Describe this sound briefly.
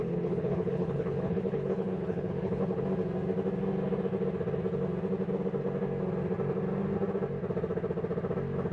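Toleman TG184 Formula One car's Hart 1.5-litre turbocharged four-cylinder engine running at a steady fast idle.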